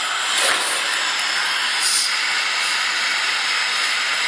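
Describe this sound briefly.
Nile monitor lizard giving a long, loud, steady hiss, a defensive threat display while it is held down with a stick.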